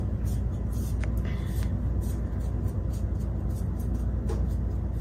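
Pastry brush stroking and dabbing egg wash onto raw pie crust: soft, irregular swishes about once or twice a second, over a steady low hum.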